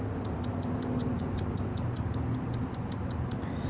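Rapid, even, high-pitched ticking, about six ticks a second, starting about half a second in and stopping shortly before the end, over a low steady background rumble.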